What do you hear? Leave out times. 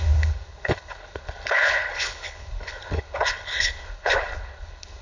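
Steel trowel scraping and slapping over wet decorative plaster in short strokes as the coating is worked into a textured pattern.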